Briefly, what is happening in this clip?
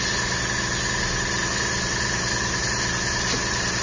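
Gravity-feed airbrush spraying primer with the trigger pulled back, a steady hiss of air and paint, over a steady low mechanical hum.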